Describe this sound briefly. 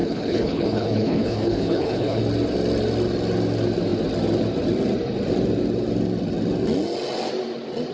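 Monster truck engines revving and running hard, the pitch rising and falling as the trucks drive over crushed cars.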